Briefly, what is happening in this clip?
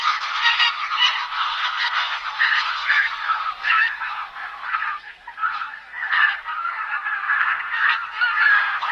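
A flock of greylag geese honking, with many calls overlapping.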